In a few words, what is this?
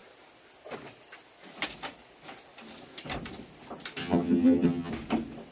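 insects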